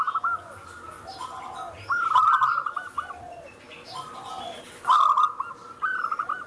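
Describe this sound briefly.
Zebra dove (perkutut) singing.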